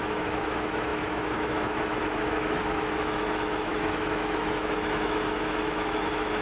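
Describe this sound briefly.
Large metal-spinning lathe running steadily with a big sheet-metal disc turning on it and a forming tool pressed against it. It makes a constant machine hum with two steady tones over a broad hiss.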